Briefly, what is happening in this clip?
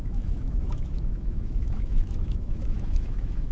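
Wind rumbling on the microphone over water lapping and splashing against a small boat's hull: a steady, loud low rumble with no tone in it, its loudness flickering.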